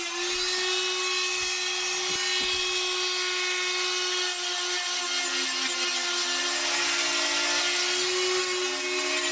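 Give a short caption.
High-speed rotary tool (Dremel) with a coarse sanding drum running as it sands rust off a steel masonry hammer head: a steady motor whine whose pitch wavers slightly.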